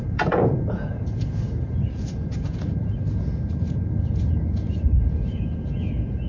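Two clattering knocks as a recurve bow is lifted from among other bows on a slatted wooden rack. Then quiet outdoor background with scattered faint clicks and a dull thump about four and a half seconds in.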